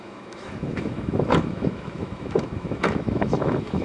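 Uneven rumbling and rustling from wind and handling on the microphone, with two sharp knocks, about a second and a half and three seconds in.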